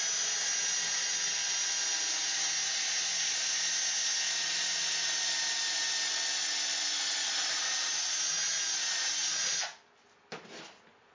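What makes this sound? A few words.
cordless drill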